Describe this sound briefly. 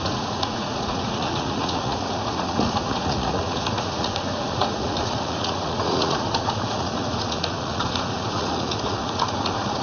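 HO-scale model train coaches rolling along the track, with a steady running noise and a low hum broken by scattered light clicks from the wheels.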